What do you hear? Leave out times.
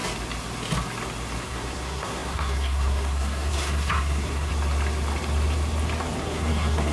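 Hot oil sizzling steadily as chicken fries in a pot, with occasional sharp taps of a kitchen knife on a wooden cutting board as an onion is cut. A low rumble comes and goes under it.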